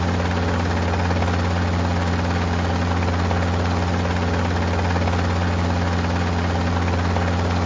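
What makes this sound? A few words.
drone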